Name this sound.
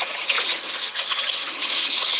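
plastic wrap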